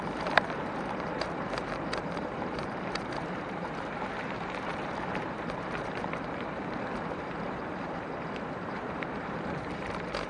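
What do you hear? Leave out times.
Bicycle rolling along a gravel path, picked up by a camera mounted on the bike: a steady rumble of tyres on gravel with scattered sharp clicks and knocks from bumps and stones.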